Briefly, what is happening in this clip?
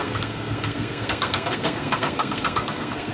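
A quick run of light clicks and rattles as a metal stand tube and its parts are picked up and handled, with a faint thin metallic ring under them.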